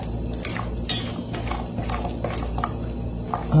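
Silicone spatula stirring a mayonnaise-and-sour-cream pasta salad in a stainless steel bowl: soft, wet squishing with a few light clicks and scrapes against the bowl.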